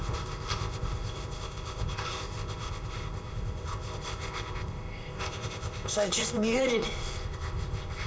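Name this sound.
paper rubbing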